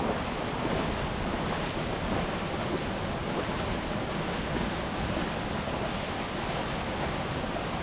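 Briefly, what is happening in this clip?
Steady roar of a tall waterfall, about 60 m high, crashing into its plunge pool.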